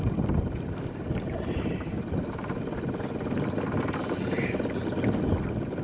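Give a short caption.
Small petrol outboard motor on an aluminium boat running steadily at low speed, a continuous low rumble.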